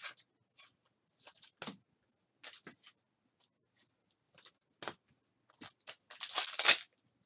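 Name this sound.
foil wrapper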